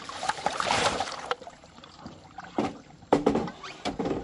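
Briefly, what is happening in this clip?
Water splashing and sloshing irregularly, mixed with scattered knocks and clatter.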